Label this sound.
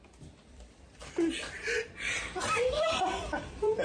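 human voice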